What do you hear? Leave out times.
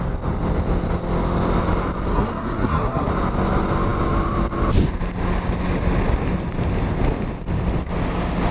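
Motorcycle engine running at a steady cruise, under a constant rush of wind noise over the microphone while riding in the rain.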